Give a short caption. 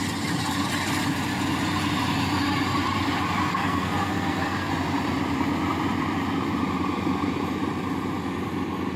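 Tracked rice combine harvester running steadily while it cuts rice: engine and threshing machinery.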